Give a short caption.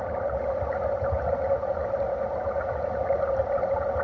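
Flowing stream water heard underwater: a steady, muffled rush with a low rumble beneath it.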